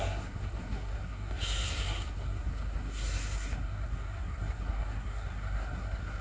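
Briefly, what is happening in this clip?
Steady low outdoor rumble with faint, distant voices talking now and then.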